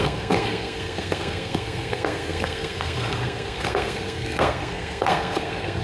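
Scissors cutting through packing tape on a cardboard box: a handful of sharp snips and tape crackles, spaced unevenly, over a faint steady hum.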